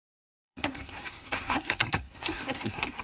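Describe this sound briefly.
Hard plastic car-interior trim panels being handled and pulled loose: scattered clicks, knocks and rustling of plastic and cables.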